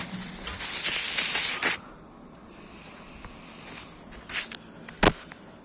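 A small metal bearing skidding and rolling across a hard marble floor, a loud hissing rattle lasting a little over a second. It follows a soft thump near the start and is followed near the end by a few sharp clicks as the bearing is knocked again.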